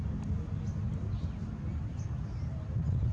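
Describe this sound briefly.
Outdoor ambience: a steady low rumble with faint distant voices, and about eight short, high-pitched chirps scattered through it.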